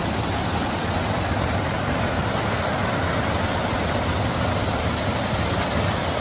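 Waterfall rushing steadily as its water cascades over rocks into a stream.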